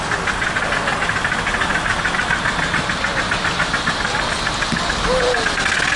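Miniature live-steam locomotive chuffing steadily under load as it hauls a train of riding cars, its exhaust beats quick and even. A louder rush of noise comes near the end as the engine draws close.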